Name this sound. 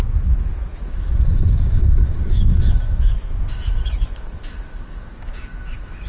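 bird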